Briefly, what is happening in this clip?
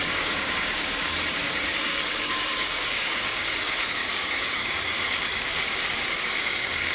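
Band sawmill running and cutting lengthwise through a large teak log: a steady hiss of blade and wood with a constant high whine.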